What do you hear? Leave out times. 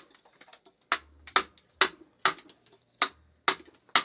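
Wooden mallet striking a chisel handle, the blade cutting into a block of wood.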